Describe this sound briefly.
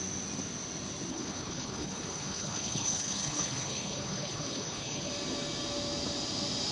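Red DB electric multiple unit rolling past along the platform: a steady rumble of wheels on rail with an even whine from its electric drive.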